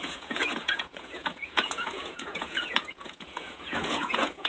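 A small flock of six-week-old chickens feeding, with short soft calls and clucks scattered through, along with light taps.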